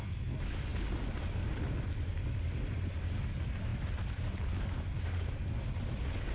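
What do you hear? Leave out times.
Steady, loud wind rush and low rumble on a handlebar-mounted camera's microphone as a mountain bike rolls fast down a dry dirt trail, with the tyres and bike rattling over the ground underneath.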